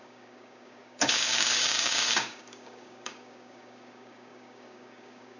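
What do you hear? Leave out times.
Wire-feed welder laying short tack welds on steel.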